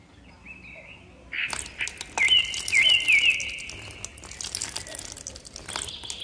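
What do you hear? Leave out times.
Birds chirping in short calls several times, with scattered clicks and scrapes.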